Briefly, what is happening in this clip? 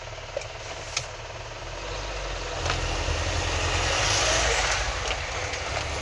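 Road and engine noise heard inside a moving car's cabin.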